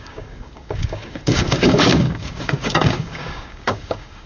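Handling noises of a striped bass in a landing net on a boat deck: scattered knocks and clicks, with a louder rustling scuffle about a second in.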